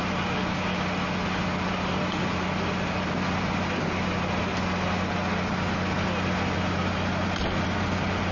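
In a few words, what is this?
vehicle engine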